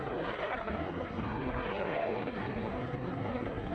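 Snocross racing snowmobiles' two-stroke engines revving, their pitch rising and falling as the sleds accelerate and back off, over a constant noisy rush of track and wind noise. The engine pitch climbs again near the end as a sled passes close by.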